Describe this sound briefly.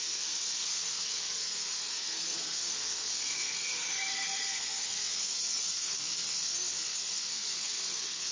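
Plasma arc torch of a CNC beam-coping machine cutting a steel H-beam.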